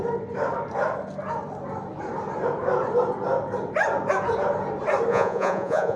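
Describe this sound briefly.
Many shelter dogs barking and yipping at once in a kennel block, a continuous overlapping din that swells in several louder surges, over a steady low hum.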